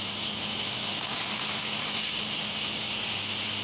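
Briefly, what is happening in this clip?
A parcel's packaging being torn and rustled open: a steady hissing rasp.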